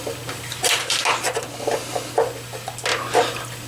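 Flat-head screwdriver prying and scraping at the plastic cover over a water heater's anode rod, giving scattered clicks and scrapes, with a faint steady low hum underneath.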